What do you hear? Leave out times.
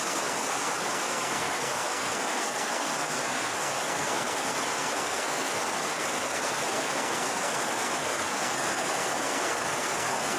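Heavy rain falling on a pond's surface: a steady, dense hiss.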